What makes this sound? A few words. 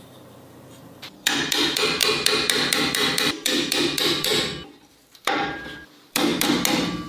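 hammer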